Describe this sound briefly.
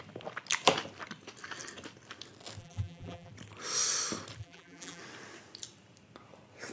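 A person chewing and biting into chilli chicken momos, with many short wet clicks and smacks of the mouth.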